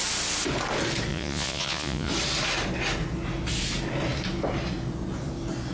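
Laptop and papers being handled on a desk: a knock about half a second in, then softer handling noises over a steady low hum.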